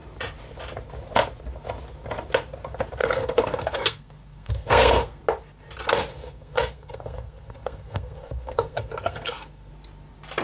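Plastic clips and case edges of a small projector clicking and creaking as the housing is prised apart by hand, with a louder snap about four and a half seconds in.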